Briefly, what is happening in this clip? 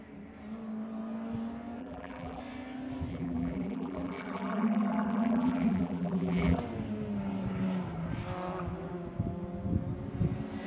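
Rally car engine driven hard, its pitch climbing and dropping again and again through gear changes as it comes closer and gets louder.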